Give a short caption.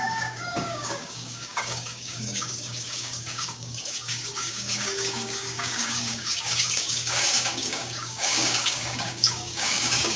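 Laptop keyboard being typed, a scatter of light key clicks over a steady low hum.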